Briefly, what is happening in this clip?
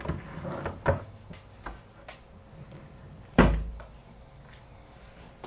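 Several knocks and thumps from objects being handled close to the microphone.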